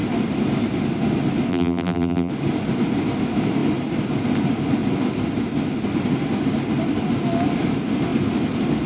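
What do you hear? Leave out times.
Boeing 737-800 cabin noise heard at a window seat: the CFM56 turbofan engines and airflow make a steady, even rush during the descent for landing.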